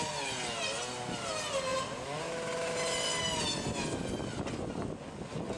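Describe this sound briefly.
Chainsaw cutting into a fallen tree, its engine pitch sagging under load and rising again several times.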